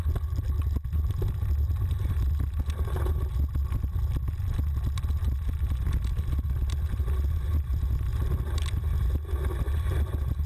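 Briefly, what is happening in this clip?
A mountain bike riding fast down rough dirt singletrack: a heavy, constant rumble of wind and vibration on the camera's microphone, with continual rattling and knocks from the bike over the ground.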